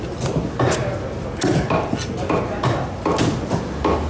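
A heavy knife chopping through a skipjack tuna onto a wooden cutting block: a series of sharp, irregular chops.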